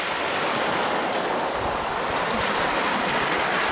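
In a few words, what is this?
ocean waves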